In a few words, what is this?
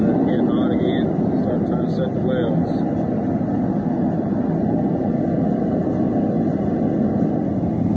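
forge burner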